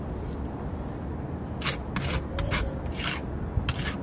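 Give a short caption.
Small plastering spatula scraping and spreading mortar over a holed concrete-block wall.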